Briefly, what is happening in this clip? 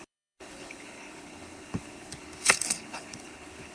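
Several sharp, irregular clicks and knocks over a steady low background noise.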